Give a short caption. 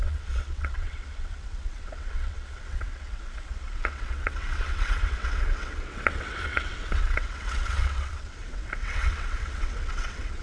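Wind rumbling on a GoPro's microphone while skiing downhill, with the skis hissing and scraping over packed, groomed snow and many short scattered clicks.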